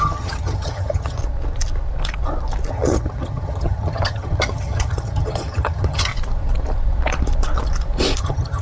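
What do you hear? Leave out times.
Close-miked eating sounds.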